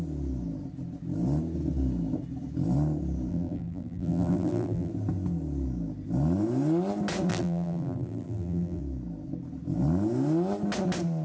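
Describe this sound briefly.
Volkswagen Golf Mk6 with a straight-piped exhaust (upgraded downpipe, Y-pipe, Golf R-style twin exits) being revved while standing still: about seven quick revs that climb and fall back to idle. Sharp pops and crackles come from the exhaust near the top of each rev.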